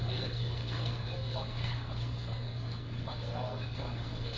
Beigan Township, Taiwan - In the convenience-store
In the convenience-store
馬祖列島 (Lienchiang), 福建省 (Fujian), Mainland - Taiwan Border